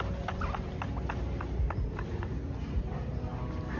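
A run of sharp clicks, about three a second, fading out about two and a half seconds in, over a steady background hum.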